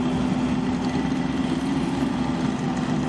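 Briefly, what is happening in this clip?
Kubota 3.3 L four-cylinder turbo diesel of a compact track loader running steadily at a constant speed.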